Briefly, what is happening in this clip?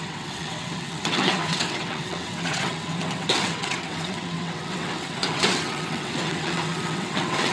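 John Deere hydraulic excavator demolishing a wood-frame building.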